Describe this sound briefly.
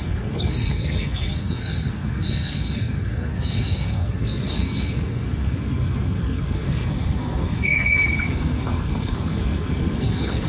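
Night insects such as crickets trilling steadily at a high pitch over a low, even rumble of background noise. Three short high chirps stand out, well spaced.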